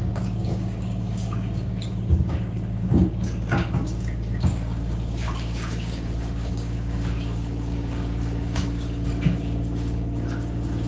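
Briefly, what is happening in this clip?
Bathroom tap running into a sink basin while a sponge scrubs it, with splashing water, over a steady low hum.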